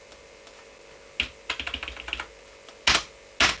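Computer keyboard typing: a quick run of light keystrokes deleting a word, then two louder, sharper key presses about half a second apart.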